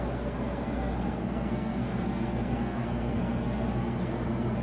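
Aquarium equipment, the filter pump and air bubbler, running with a steady low hum and an even hiss.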